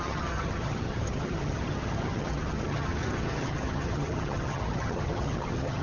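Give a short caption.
Steady, high-pitched chorus of insects such as crickets, unbroken throughout, over a soft even background haze.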